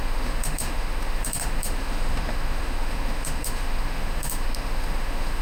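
Computer mouse buttons clicking faintly about ten times, several of them in quick pairs.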